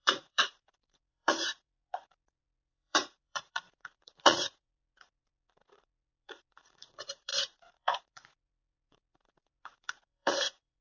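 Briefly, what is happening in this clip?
Steel ladle scraping and clinking against a steel pot and a glass bowl as thick tamarind chutney is ladled from one into the other. The scrapes and clinks come in short, irregular strokes with quiet gaps between them.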